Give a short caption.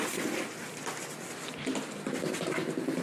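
A cat scrabbling about inside a cardboard box, its claws scratching and rustling on the cardboard in irregular bursts.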